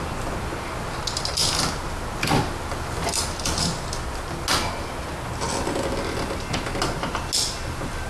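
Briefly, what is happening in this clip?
Small clicks and scrapes from handling an electrical receptacle and bending its wires onto the terminals, scattered irregularly, with a few sharper clicks, over a low steady hum.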